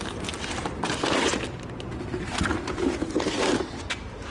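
Packaging being handled: plastic shrink wrap crinkling and cardboard boxes rustling, with scattered knocks.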